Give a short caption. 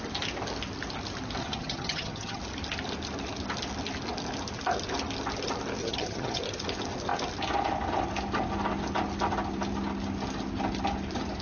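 Rain falling, with steady dripping and running water and many small ticks of drops.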